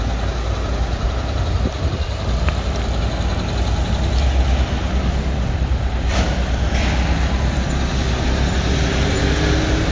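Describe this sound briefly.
City street traffic.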